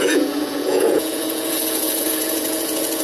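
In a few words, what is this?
lathe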